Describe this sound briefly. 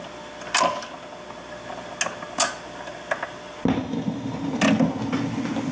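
VM four-speed record changer cycling between records: scattered clicks and clunks from the changer mechanism.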